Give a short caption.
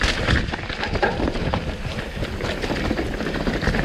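Mountain bike ridden fast along a dirt singletrack: a continuous clatter and rattle of the bike over the rough ground and tyres on dirt, with wind rumbling on the microphone.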